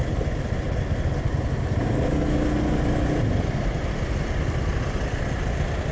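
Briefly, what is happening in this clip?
Motorcycle engine running at low speed while riding past a queue of stopped trucks. A few brief low engine tones from the trucks come through along the way.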